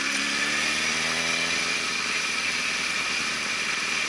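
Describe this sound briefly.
Motorcycle riding at speed: a steady rush of wind and road noise over the running engine.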